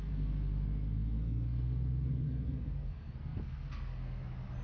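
Straight-piped 2006 Ford GT's supercharged 5.4-litre V8 running at low speed, a low, steady exhaust note that quietens a little about three seconds in.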